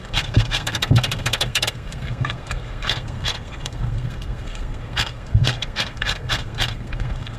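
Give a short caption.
Airsoft gunfire.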